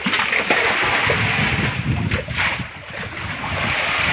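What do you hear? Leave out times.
Sea water washing and splashing around the boat in slow swells, with wind on the microphone and a few sharp knocks.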